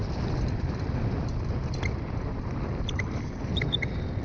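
Wind buffeting the microphone and tyres rumbling over a leaf-strewn dirt track as a mountain bike rolls downhill. A few short high chirps come through about halfway in.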